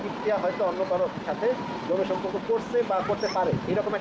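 Speech only: a person talking continuously in Bengali over a steady background hiss.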